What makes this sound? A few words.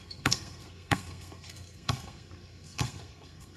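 basketball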